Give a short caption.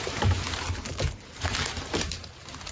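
Bubble wrap and clear plastic packaging crinkling and rustling in the hands as a keyboard and a tablet case are unwrapped.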